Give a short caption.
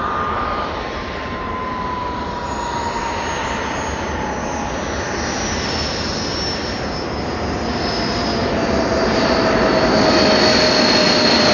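Four JetsMunt M166 model jet turbines on a 1/13-scale RC Airbus A380 running in flight.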